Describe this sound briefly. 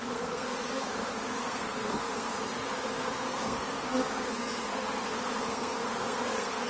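Dense, steady buzzing of a huge western honey bee swarm arriving at and moving into a hive box: one continuous hum with overtones, with a few faint ticks scattered through it.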